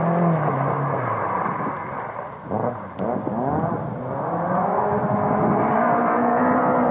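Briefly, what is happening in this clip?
Rally car engines on a wet stage: one car approaches revving hard through gear changes.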